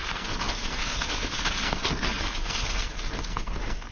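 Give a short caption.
Mountain bike rolling down a rough trail: a steady crackle of tyres over dirt and stones, with frequent small rattles and knocks from the bike.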